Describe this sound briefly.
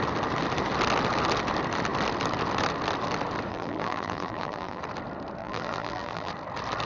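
Motorcycle riding along a street, heard through an action camera mounted on its handlebar: engine and wind noise at a steady level.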